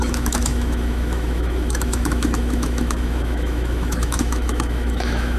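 Computer keyboard being typed on: faint keystroke clicks in several short bursts as a command is entered, over a steady low hum.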